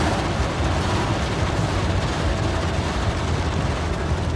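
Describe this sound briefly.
Automatic car wash heard from inside the car's cabin.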